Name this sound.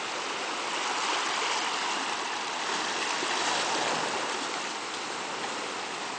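ocean waves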